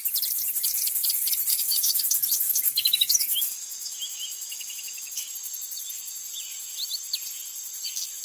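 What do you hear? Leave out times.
Summer marsh ambience: small birds chirping many times over a steady high insect buzz.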